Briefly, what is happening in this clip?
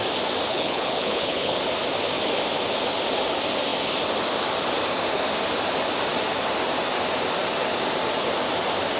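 Steady rush of water running in koi ponds.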